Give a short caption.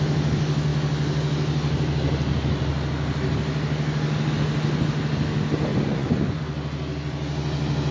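Bangladesh Railway intercity express passenger coaches rolling past, their wheels rumbling on the rails over a steady low hum.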